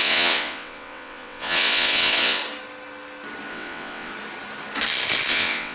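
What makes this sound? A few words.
MIG welder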